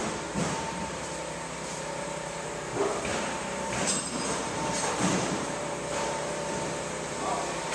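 Scattered knocks and bangs of demolition work in the stripped building, a few seconds apart, over a steady electrical-sounding hum.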